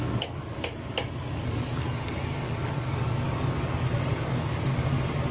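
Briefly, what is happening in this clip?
Steady low roar of a restaurant kitchen's gas burners and extractor hood.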